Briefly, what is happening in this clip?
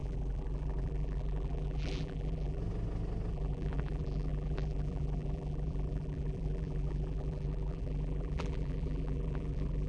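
Ford Endeavour SUV crawling over a rough, rutted dirt track, heard from inside the cabin: a steady low engine and road drone. Occasional sharp knocks come as it goes over the ruts.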